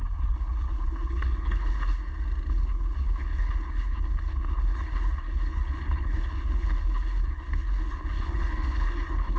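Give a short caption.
Steady low rumble of wind buffeting the microphone of a bicycle-mounted camera while riding, with road and tyre noise underneath.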